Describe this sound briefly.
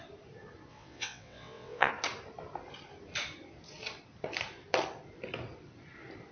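A spoon tapping and scraping against a small dish as cocoa cake batter is scraped out, about a dozen sharp, irregular clinks.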